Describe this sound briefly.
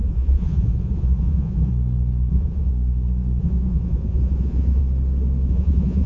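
Small harbour ferry's diesel engine running with a steady low rumble as the boat pulls away from the pier.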